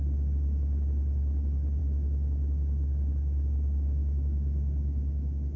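Airliner cabin noise in flight: the steady low drone of the engines and rushing air, heard from a window seat.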